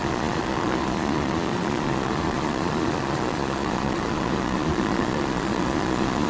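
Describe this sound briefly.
Diesel engine of a JCB 3DX backhoe loader running steadily under load while the backhoe arm digs soil, with a few faint knocks from the bucket working the dirt.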